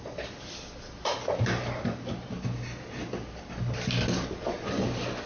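Plastic drone body knocking and scraping against the foam insert of its hard-shell carrying case as it is pressed into place. There are a few soft knocks and rubs, the loudest about one and a half seconds in and again about four seconds in.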